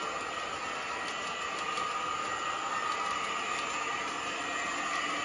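O-gauge model train of the MTH RailKing Santa Fe SD45 rolling along the layout track with its tank cars and caboose: a steady rolling rumble and hum.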